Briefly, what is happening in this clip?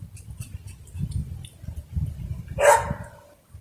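A raccoon eating popcorn, close up: a steady run of chewing with small clicks and crunches.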